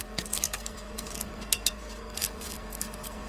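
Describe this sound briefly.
Bucket truck engine idling steadily with a constant low hum, under a few sharp knocks and light clicks from handwork at an aerial fiber splice enclosure.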